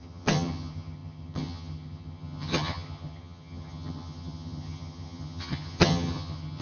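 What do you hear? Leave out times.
Aerial fireworks shells bursting overhead.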